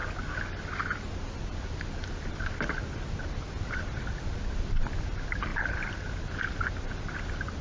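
Water sloshing quietly around a sit-on-top kayak at sea, with a few faint clicks and a single low thump about five seconds in.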